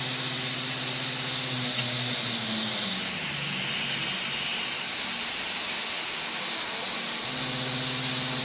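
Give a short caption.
Mixed laser cutting machine cutting thin steel sheet: a steady hiss of air blowing from the cutting head's nozzle, under low motor tones that shift and glide in pitch as the head moves.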